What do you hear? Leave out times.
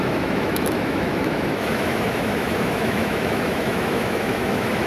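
River rapids rushing steadily over rocks.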